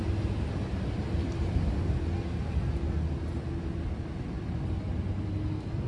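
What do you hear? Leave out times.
Road traffic on a city avenue: a steady rumble of cars and buses.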